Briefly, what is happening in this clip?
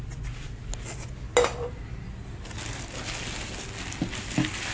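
Plastic wrapping crinkling and rustling as wrapped welder parts are handled in a cardboard box.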